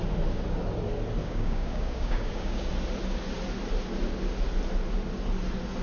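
Gondola cabin running through the lift terminal, heard from inside the cabin: a steady mechanical rumble with a low hum and a few light clicks and rattles.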